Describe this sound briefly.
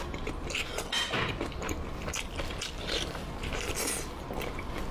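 Close-miked eating: biting into, tearing and chewing braised lamb leg meat, a continuous run of short sharp bites and chewing sounds.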